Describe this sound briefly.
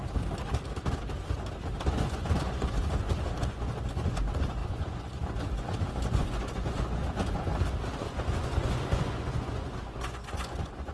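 Roller coaster train on The Voyage, a Gravity Group wooden coaster with PTC cars, running over the wooden track with a steady rumble and rattle.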